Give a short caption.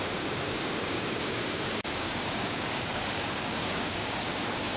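Havasu Falls pouring into its pool and over the travertine cascades below, a steady, loud rush of falling water.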